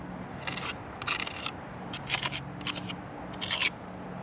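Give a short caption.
Steel margin trowel scraping mortar into the joints of a stone veneer wall and scooping more from the mortar pan, in many short, irregular scraping strokes.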